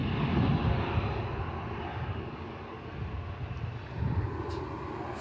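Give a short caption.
Distant Airbus A320neo airliner's jet engines running on the runway: a steady low rumble with a faint level whine.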